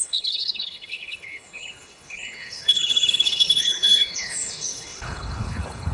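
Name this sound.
songbird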